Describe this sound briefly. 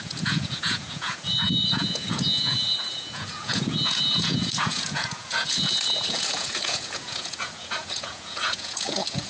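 A dog scrambling over a pile of dead branches, twigs and sticks cracking and snapping under her many times.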